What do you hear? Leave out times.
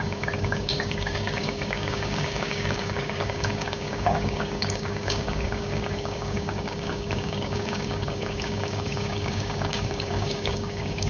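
Battered banana slices frying in shallow oil in a nonstick pan: a faint, steady sizzle with scattered small pops and ticks, over a faint steady hum.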